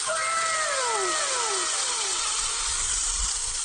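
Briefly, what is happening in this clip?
Small electric motors of toy RC cars running flat out in a tug of war, a steady high whine with hiss as the wheels spin on dirt.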